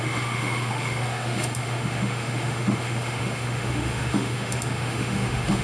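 A steady low mechanical hum under a faint background noise, with a soft knock about two and a half seconds in.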